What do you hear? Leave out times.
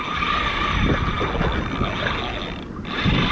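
Wind buffeting the microphone in irregular low gusts over the sound of open-sea water around a kayak, with a faint steady whine underneath.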